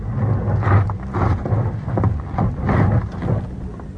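Car driving over a rough gravel track, heard through an open side window: a steady low engine hum with irregular surges of rushing wind and tyre noise.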